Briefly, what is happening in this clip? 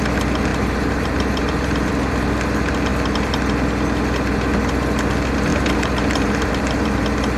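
Engine and road noise of a vehicle cruising on a motorway.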